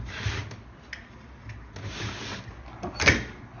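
Steel dies of a hand-lever button-badge press being slid along the press base and set into position: soft scraping slides, then a sharp metal clack a little after three seconds in.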